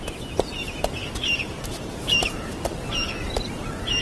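A bird chirping: short repeated calls, about one a second, over a low background hiss, with a few soft clicks.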